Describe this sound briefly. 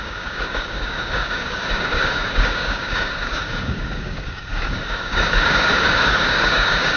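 Water rushing and splashing against a windsurf board sailing across choppy water, with a steady hiss.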